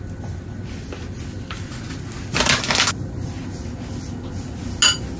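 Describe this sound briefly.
Soft rustling of a packet of shredded nori as it is tipped and the strands are sprinkled over bowls of rice.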